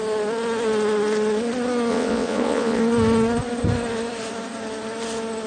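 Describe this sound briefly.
Honeybee swarm buzzing steadily around the cluster.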